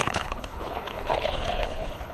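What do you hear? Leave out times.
Plastic bags crinkling as they are handled, a zip-top bag and a bag of shredded cheese, in several bursts of rustling.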